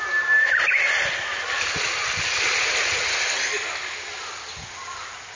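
A single whistled bird call about half a second in, held on one pitch and then flicking upward, over faint steady outdoor background noise.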